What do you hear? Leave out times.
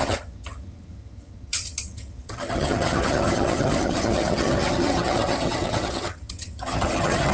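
Plastic ballpoint pens scribbling loops on paper on a clipboard.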